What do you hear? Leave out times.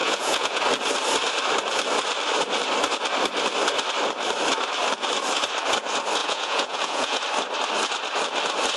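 Nashik dhol troupe drumming: many large barrel drums beaten together in a fast, dense, unbroken rhythm of sharp strokes. Loud throughout.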